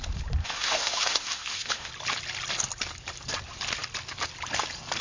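Water splashing and pouring off a large landing net as a carp is lifted out of the shallows in it, an irregular run of splashes and trickles that starts about half a second in.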